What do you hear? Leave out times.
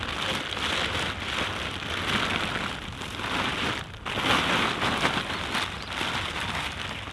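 Thin plastic film covering napa cabbages crinkling and rustling as it is lifted and pulled back by hand, in repeated bursts.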